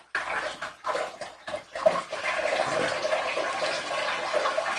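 Water poured from a plastic pitcher splashing over rockwool grow blocks and running off into the tray, to flush the lime out of the freshly soaked blocks. The pour comes in uneven spurts with short breaks for about two seconds, then settles into a steady splashing stream.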